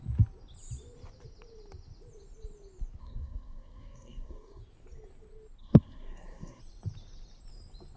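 Black-faced sheep at a trail camera: a thump at the start and a sharp click about five and a half seconds in, followed by a short low call. Faint chirping runs underneath.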